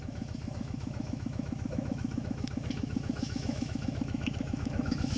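Small engine running steadily with an even, rapid pulse.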